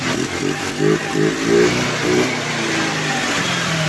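Rossi Rapid 150 scooter's 150 cc engine, fitted with a new 26 mm Keihin carburetor, running and blipped up and down a few times, then settling back to a steady idle.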